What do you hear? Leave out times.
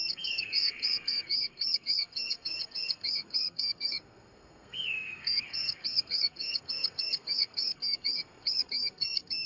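Eagle calling.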